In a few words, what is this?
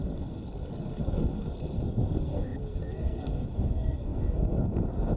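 wind noise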